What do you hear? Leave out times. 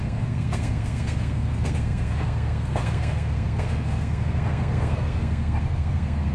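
KiHa 40 series diesel railcar running at speed, heard from inside the car: the steady drone of its diesel engine under irregular clicking of wheels over rail joints.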